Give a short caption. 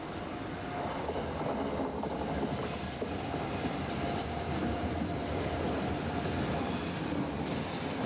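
NSB El 18 electric locomotive and its passenger coaches passing close by, steel wheels running on the rails.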